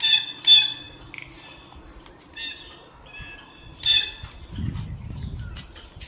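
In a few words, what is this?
songbird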